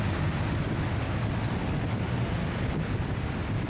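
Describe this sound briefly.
Vehicle engine running steadily at low speed, heard from inside the cab while driving over a rough dirt trail.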